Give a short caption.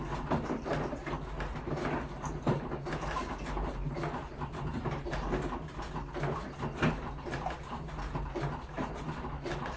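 Washing machine mid-cycle: the drum turns with wet laundry and water sloshing over a steady motor hum.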